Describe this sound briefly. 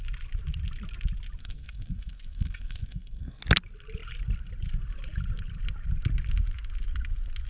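Water sloshing and gurgling around a camera held just under the surface, with a steady low rumble and a few sharp clicks.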